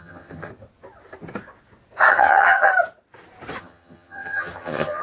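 A rooster crowing once, loud and a little under a second long, about two seconds in, with quieter chicken clucks and a few light knocks around it.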